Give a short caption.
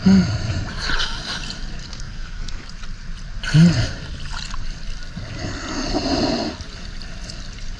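Water sloshing and gurgling around the camera as a diver swims.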